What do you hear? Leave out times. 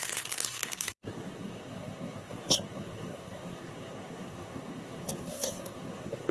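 Hands playing with slime: a dried, crusty slime crackling and tearing as it is broken open.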